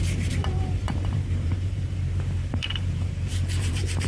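Hands rubbing together and rolling a ball of flour dough bait, with scattered small clicks over a steady low hum.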